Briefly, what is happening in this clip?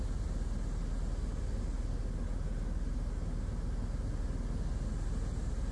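Tour helicopter in flight: a loud, steady, deep drone of engine and rotor noise with no change throughout.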